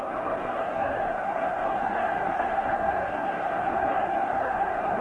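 Steady din of a large stadium crowd, many voices blended into one continuous noise with no single shout standing out.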